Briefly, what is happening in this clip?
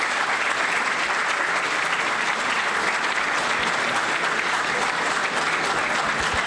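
Audience applauding, steady unbroken clapping.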